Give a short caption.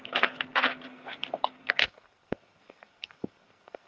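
Quick footsteps crunching on a gravel road.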